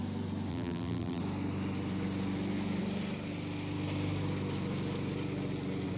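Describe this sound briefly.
Walk-behind gasoline lawn mower engine running steadily at constant speed while the mower is pushed across the grass.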